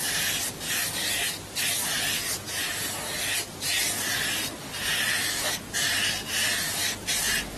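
Flat watercolour brush rubbing over damp watercolour paper to soften the edges of wet paint: a string of soft, scratchy strokes, each broken off by a brief pause.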